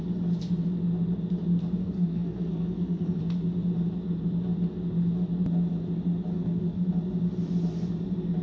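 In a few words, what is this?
machine hum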